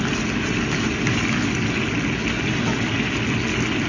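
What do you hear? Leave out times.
Teriyaki sauce (soy sauce, sugar and water with garlic and ginger) simmering in a nonstick frying pan, bubbling and spitting with small pops over a steady low rumble.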